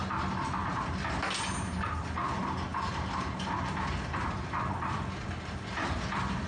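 Concrete mixer with hopper running: a steady low hum with a rhythmic metallic clanking, about three knocks a second, and one sharper clank about one and a half seconds in.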